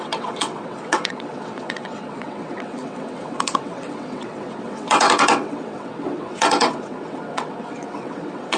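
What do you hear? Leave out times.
Scattered clicks and knocks from a stopped wood lathe being handled: the mahogany blank is taken off and fitted again between centres and the tailstock is worked by hand.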